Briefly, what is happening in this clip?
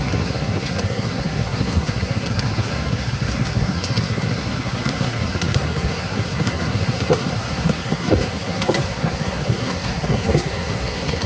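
Miniature railway diesel locomotive running steadily under way, its engine a constant low drone with a thin steady whine, and a few light clicks along the track.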